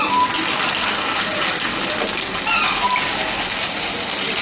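Banana-stem kofta deep-frying in hot refined oil in a kadai: a steady sizzle with many small crackles as the oil bubbles around the balls.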